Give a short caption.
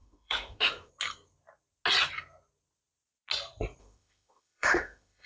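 Close-up eating sounds: wet chewing and lip-smacking on soft khichdi, picked up by a clip-on mic, mixed with a metal spoon scraping and tapping on the plate. About a dozen short, irregular sounds with gaps between.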